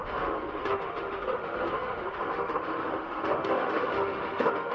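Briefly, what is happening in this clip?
Dense, rattling, engine-like noise texture from a live sound-art performance.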